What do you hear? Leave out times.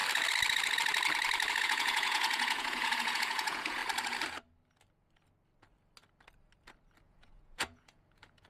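Cordless drill driving a hole saw through a steel well casing.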